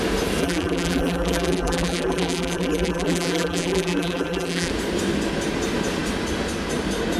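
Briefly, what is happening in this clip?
Empty covered potash hopper cars of a long freight train rolling past: a steady rumble of steel wheels on the rail with a light clickety-clack and a few sharp clicks.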